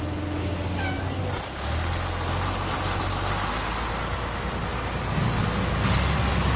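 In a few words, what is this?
truck engine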